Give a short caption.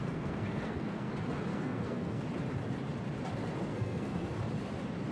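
Empty double-deck car-transporter freight wagons rolling past at close range.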